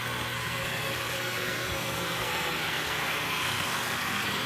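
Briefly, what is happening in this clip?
Water running and spraying across patio pavers: a steady hiss, with a faint low hum underneath.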